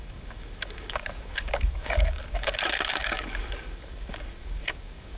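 Scattered light clicks and a brief scraping rattle, about three seconds in, from hands working a High Standard 10B bullpup 12-gauge shotgun; no shot is fired.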